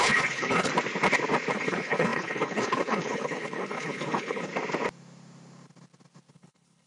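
Turbocharged Honda S2000's F20C four-cylinder, throttle snapped shut after a full-throttle boost pull, the engine coming down from about 6,000 rpm to idle amid loud in-car noise. About five seconds in, the sound drops abruptly to a quiet steady low hum.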